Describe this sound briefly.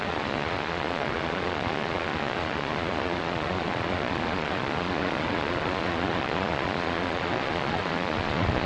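Distant ocean surf heard from a clifftop overlook, blending into a steady, even wash with no separate wave breaks.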